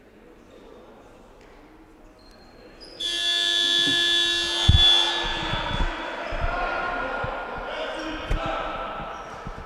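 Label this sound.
buzzer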